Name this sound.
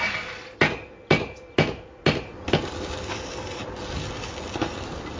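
arc welder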